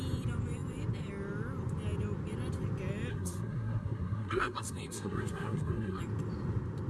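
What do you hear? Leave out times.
Speech inside a moving car, over the steady low rumble of road and engine noise in the cabin.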